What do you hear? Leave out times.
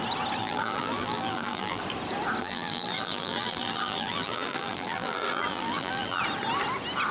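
A faint, busy chorus of many birds calling over the lake: short honking and chirping calls repeated and overlapping.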